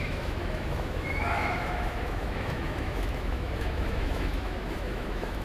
Ascolto il tuo cuore, città. I listen to your heart, city. Several chapters **SCROLL DOWN FOR ALL RECORDINGS** - Marché et gare aux temps du COVID19 Soundwalk
Chapter VII of Ascolto il tuo cuore, città. I listen to your heart, city
Saturday March 14th 2020. Crossing the open-air market of Piazza Madama Cristina, then Porta Nuova train station, Turin, and back. Four days after emergency disposition due to the epidemic of COVID19.
Start at 11:00 p.m. end at 11:44 p.m. duration of recording 43'57''
The entire path is associated with a synchronized GPS track recorded in the (kmz, kml, gpx) files downloadable here:
Torino, Piemonte, Italia, 14 March 2020